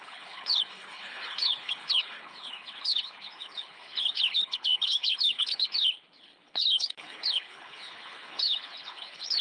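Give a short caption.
Lombok yellow white-eyes (kecial kuning) giving rapid, sharp down-slurred 'ciak' chirps in repeated runs over a steady rush of running water.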